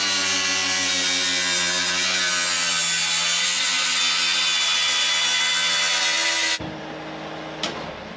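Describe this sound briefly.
Cordless power tool running at high speed as it cuts into the old feed-wagon conveyor belt's joint, its pitch sagging a little under load.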